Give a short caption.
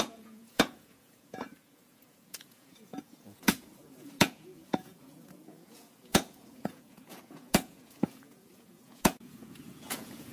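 A large knife chopping lamb meat and bone on a wooden chopping block.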